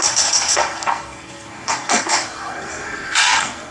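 Small metal tags on a dog's collar jingling in a quick even rhythm, about five clinks a second, which stops after about a second; a few separate clinks follow, then a brief louder jangle and rustle about three and a half seconds in as the dog turns its head.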